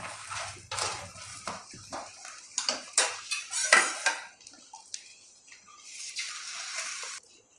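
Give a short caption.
Wooden spatula and a steel ladle scraping and knocking against a nonstick tawa as a paratha is flipped and egg mixture is spread over it.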